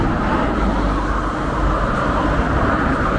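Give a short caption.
Steady road traffic noise from a city street.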